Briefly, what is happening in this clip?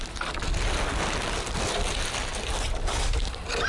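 Plastic packaging wrap rustling and crinkling as it is handled and carried off.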